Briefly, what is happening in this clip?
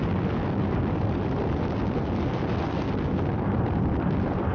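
Wind rushing over the microphone and the steady rumble of an Intamin mega coaster train running along its steel track at speed, heard from the front seat.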